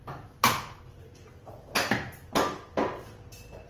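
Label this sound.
knife on chopping block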